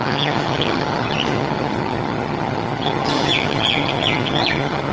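Small birds chirping: a few short falling notes in the first second and a quick series of them from about three to five seconds in, over a steady low background noise.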